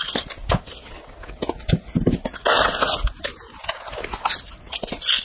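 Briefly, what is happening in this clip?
Dry uncooked rice being scooped from a plastic tub with a measuring cup and poured into a sock stretched over a plastic cup: irregular rustling of grains.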